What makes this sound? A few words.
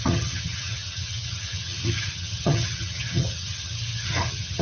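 frying food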